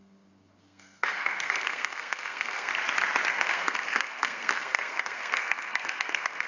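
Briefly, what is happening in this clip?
The last held note of the orchestra dies away.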